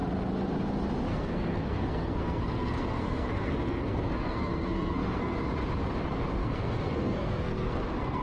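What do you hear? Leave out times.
Go-kart engine at full throttle, heard from onboard the kart. Its pitch climbs and falls again and again as it accelerates and brakes through the corners.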